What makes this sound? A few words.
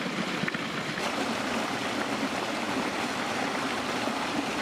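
stream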